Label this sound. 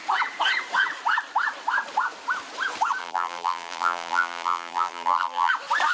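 duck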